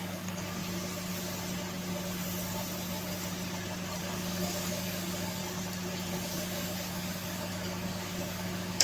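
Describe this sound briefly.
Chips frying in a wok of hot oil, the oil bubbling steadily over a constant low hum.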